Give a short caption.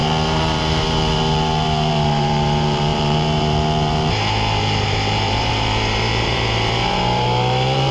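Suzuki SV650's V-twin engine heard on board at racing speed, revving up and down.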